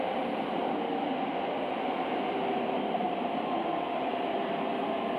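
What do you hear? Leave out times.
Thunderbird limited express electric train arriving along the platform: a steady rumble of wheels and running gear with a faint whine that slowly falls.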